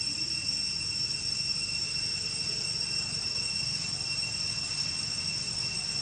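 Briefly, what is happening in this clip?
A steady high-pitched whine on two constant tones over a low rumble.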